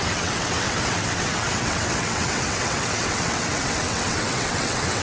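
Creek water spilling over a low weir, a steady rushing.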